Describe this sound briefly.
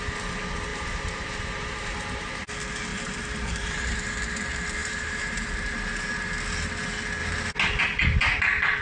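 Electric arc welding on a steel stair frame: a steady crackling hiss from the arc.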